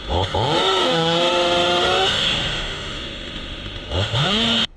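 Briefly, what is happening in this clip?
Stihl 500i fuel-injected two-stroke chainsaw idling.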